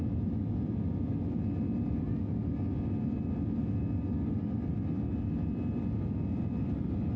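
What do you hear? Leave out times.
Airliner turbofan engines at takeoff power heard from inside the cabin over the wing: a loud, steady engine sound with deep rumble through the takeoff roll and lift-off.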